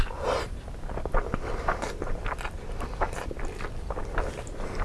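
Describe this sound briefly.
A person eating close to a clip-on lapel microphone: chewing and biting food, with many sharp wet mouth clicks and smacks throughout.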